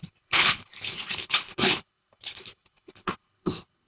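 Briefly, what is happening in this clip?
Wrapping paper being torn and crinkled by hand in irregular bursts as a present is unwrapped.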